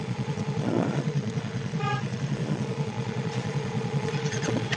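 Honda CRF250L's single-cylinder engine idling with an even pulse. A short beep sounds about two seconds in.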